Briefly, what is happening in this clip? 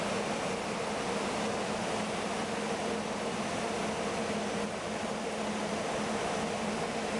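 SEPTA Silverliner IV electric railcars standing at a station platform, their onboard equipment running with a steady rushing noise and a low hum.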